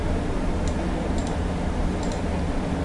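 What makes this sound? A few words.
mouse click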